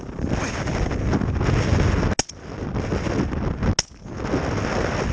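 Shotgun shots fired at passing geese: a lighter crack just after the start, then two loud shots about a second and a half apart. Wind buffets the microphone throughout.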